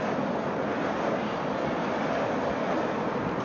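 Yellow track maintenance machine running steadily along the rails as it approaches: an even engine and rolling noise.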